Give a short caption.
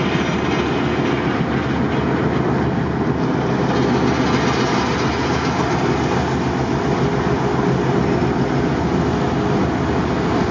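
Steady low rumble of a harbour tug's diesel engines running close by, with an even rushing noise over it.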